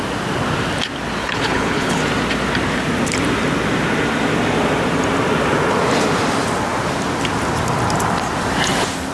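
Steady low rumble of distant traffic, with two sharp clicks a little over half a second in.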